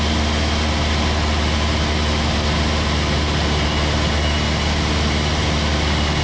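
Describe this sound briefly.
Cessna 172's piston engine and propeller heard inside the cabin in flight: a loud, steady drone with a low hum and a hiss of air over the airframe, unchanging throughout.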